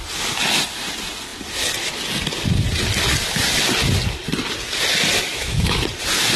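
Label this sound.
hoe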